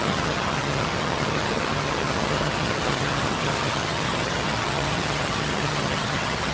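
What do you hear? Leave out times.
Rushing mountain stream tumbling over rocks: a steady rush of white water.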